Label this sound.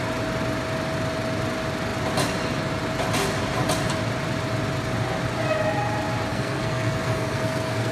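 machinery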